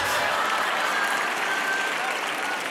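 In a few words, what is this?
applause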